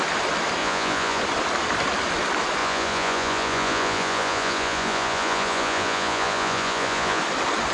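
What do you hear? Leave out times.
Small creek's water running steadily over rocks: an even, unbroken rushing hiss.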